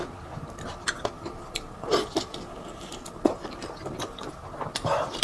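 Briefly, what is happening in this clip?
A person chewing tough braised beef close to the microphone: wet chewing, lip smacks and small sharp clicks at an uneven pace.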